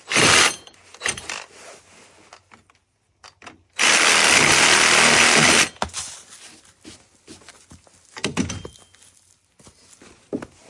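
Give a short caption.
A handheld power tool run in several bursts.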